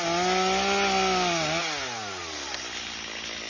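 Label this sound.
chainsaw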